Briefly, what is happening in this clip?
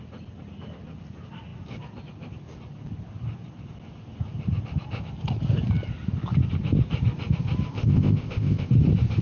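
A Rottweiler panting hard with its mouth open, a quick even run of breaths.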